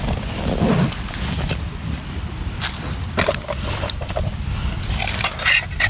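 Rustling and scraping of a Fjällräven G-1000 rucksack being opened and gear pulled out of it, with a few short knocks near the end as an MSR Titan titanium kettle and a gas canister are set down on dry leaves.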